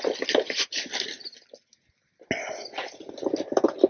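A plastic scoop crunching and rustling through dry loose substrate mix, in two bouts with a short silent pause between them, the second starting suddenly about halfway through.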